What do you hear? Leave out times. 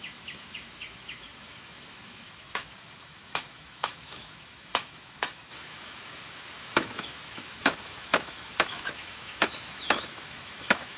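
Chopping with a blade into bamboo.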